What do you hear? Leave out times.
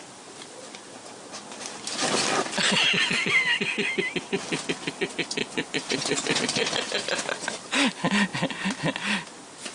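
A cat's paws on a taut fabric gazebo canopy.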